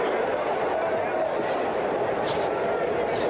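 Arena crowd noise from a boxing match, a steady din of many voices, with one sharp knock near the end.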